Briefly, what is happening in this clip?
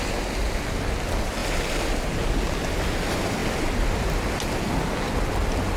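Surf washing and breaking against the stone blocks of a jetty, a steady rushing wash.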